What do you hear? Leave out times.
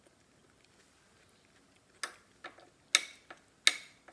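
Metal spoon clinking against a ceramic bowl while stirring and scooping food.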